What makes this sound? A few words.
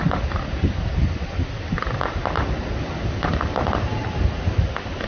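fireworks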